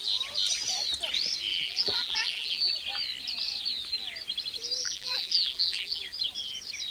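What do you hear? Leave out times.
A faint chorus of many songbirds singing at once, short chirps and whistles overlapping without a break.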